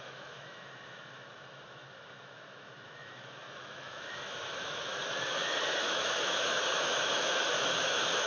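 Yihua 878AD hot air rework gun's fan blowing a steady hiss of air with a faint motor whine. As the fan speed is turned down, the hiss and whine sink and drop in pitch; about halfway through it is turned back up and they rise to a stronger, steady rush.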